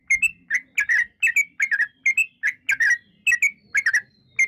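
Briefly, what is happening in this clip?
Caged yellow-vented bulbul (trucukan) singing loudly.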